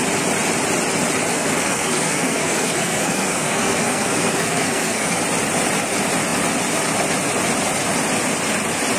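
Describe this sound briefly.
Heavy tropical downpour: torrential rain pouring down in a loud, steady hiss that never lets up.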